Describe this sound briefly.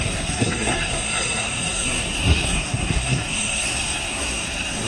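Truck-mounted knuckle-boom crane's engine and hydraulics running steadily under load, with a constant high whine over the drone and low rumbles that rise and fall.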